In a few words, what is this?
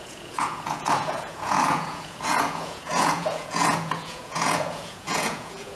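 scissors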